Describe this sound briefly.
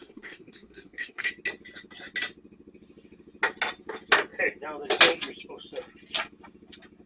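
Scattered light knocks and clinks.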